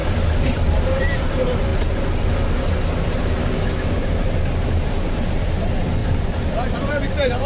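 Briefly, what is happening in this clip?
Steady low rumble of engine and road noise heard from inside a vehicle driving on a highway.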